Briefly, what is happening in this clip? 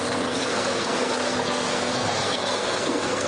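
Nimbu shikanji (lemon drink) being poured from a jug into the clear plastic bowl of a slush machine: a steady, continuous gush of liquid.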